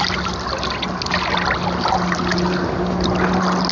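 Shallow water trickling and splashing softly around the wader's hands and feet, with scattered small ticks, over a steady low hum from a boat motor running.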